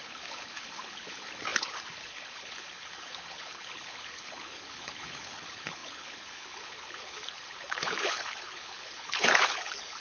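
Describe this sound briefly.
Shallow creek water trickling steadily.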